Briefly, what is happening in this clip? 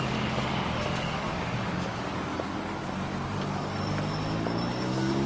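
City street traffic: a steady wash of passing cars and engines.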